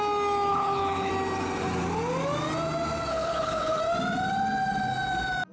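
Fire truck siren wailing, its pitch sagging slowly for about two and a half seconds and then climbing again, over the low rumble of the truck's engine. It cuts off suddenly about five and a half seconds in.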